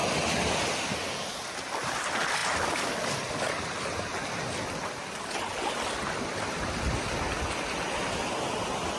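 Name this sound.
waves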